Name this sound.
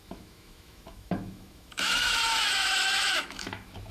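impact driver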